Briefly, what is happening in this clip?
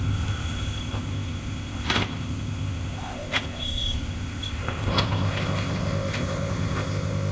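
JCB 3DX backhoe loader's diesel engine running steadily under working load.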